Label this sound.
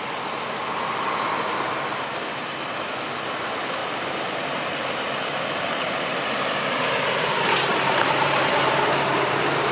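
spray truck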